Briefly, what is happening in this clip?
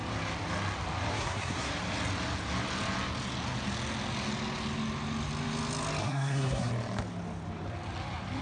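A field of race cars' engines running laps around an oval track, several engines overlapping, their pitch rising and falling as the cars accelerate and pass.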